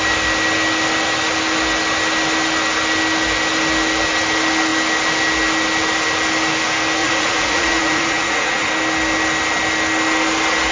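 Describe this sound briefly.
Rhino-Mat automatic floor mat wash and dry machine running steadily while a rubber floor mat is fed through it: a blower-like rush with a steady low hum and a thin high whine.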